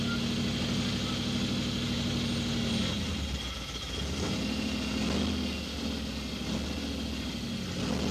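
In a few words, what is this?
jeep engine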